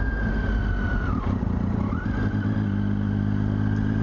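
Triumph Daytona 675's three-cylinder engine running as the bike slows in traffic, with wind rush at first. Past the halfway point the engine settles to a steady low hum. A high whine drops away about a second in and climbs back about two seconds in.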